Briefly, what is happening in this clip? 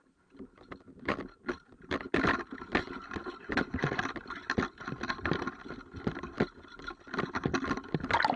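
Underwater camera in a waterproof housing being lowered into the sea: irregular muffled knocks, clicks and water sloshing against the housing, with a faint steady hum underneath.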